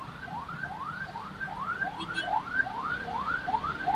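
Car alarm sounding a rapid whooping pattern: short rising sweeps repeating about two and a half times a second, growing slightly louder.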